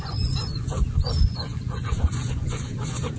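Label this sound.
dog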